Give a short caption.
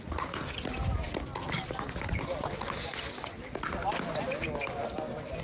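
Pickleball play: sharp, irregular pops of paddles hitting a plastic pickleball and the ball bouncing on the hard court, with indistinct voices in the background.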